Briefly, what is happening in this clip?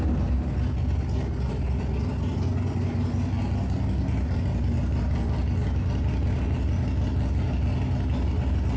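Harley-Davidson Sportster Forty-Eight's air-cooled V-twin idling through a Two Brothers Racing (TBR) aftermarket exhaust.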